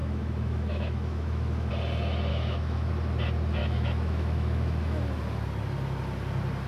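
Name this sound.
boat engine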